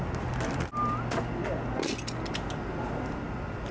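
A plastic bag crinkling and small objects being handled, with a sharper clatter about one and a half seconds in and a louder one about two seconds in. A brief rising tone sounds about a second in. A steady low hum lies under it all.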